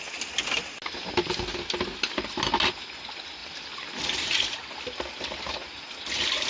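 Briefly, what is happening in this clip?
Steady trickle of running water.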